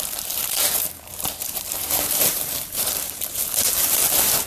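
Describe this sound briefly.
Thin clear plastic bag crinkling and crackling in uneven handfuls as it is worked open and a folded T-shirt is pulled out of it.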